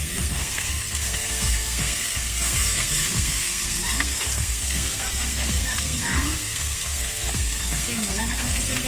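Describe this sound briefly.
Pork belly pieces sizzling steadily as they fry in a hot pot.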